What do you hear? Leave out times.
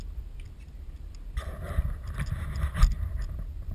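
Handling noise on a GoPro mounted on a ski pole being carried along: a steady low rumble.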